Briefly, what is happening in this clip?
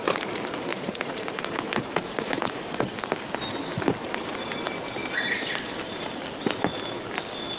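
Water drops falling irregularly, many sharp separate taps of varying loudness over a soft steady hiss of rain.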